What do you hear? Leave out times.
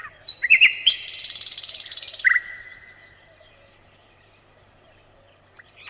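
Common nightingale singing.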